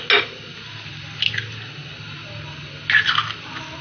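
Eggs being cracked open into a frying pan of melted ghee and sugar: sharp shell cracks in several clusters, the first near the start and the last near the end, over a low steady hum.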